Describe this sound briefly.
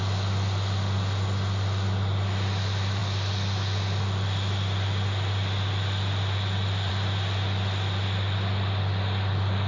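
Truck-mounted borewell drilling rig running steadily, its engine and air compressor giving a constant low hum under a wide even noise.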